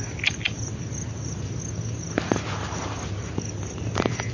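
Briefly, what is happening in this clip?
Insects, likely crickets, chirping steadily in a high, faintly pulsing tone.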